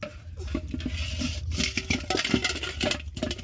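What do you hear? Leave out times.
Thin aluminium cooking pot clanking and rattling in irregular knocks, some briefly ringing, as it is handled and set down with a freshly caught fish inside.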